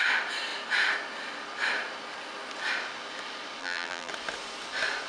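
A person taking short, sharp sniffing breaths, evenly spaced about once a second.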